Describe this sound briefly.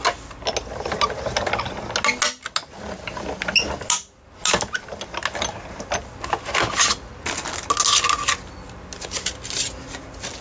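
Hand-cranked Sizzix Big Shot die-cutting machine feeding a die, cardstock and magnetic platform through its rollers, preceded by the clicks and rustles of the sandwich being handled.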